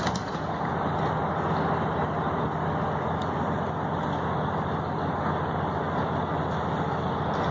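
Steady road and engine noise of a moving vehicle at highway speed, heard from inside the cabin.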